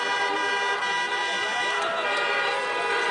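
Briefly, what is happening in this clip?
Many car horns honking together in long overlapping blasts at different pitches, as a celebration, with a crowd shouting over them.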